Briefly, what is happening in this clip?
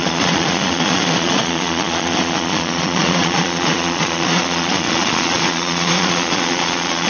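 A Kubota tractor's diesel engine running steadily under load as the tractor works a flooded rice paddy on steel cage wheels.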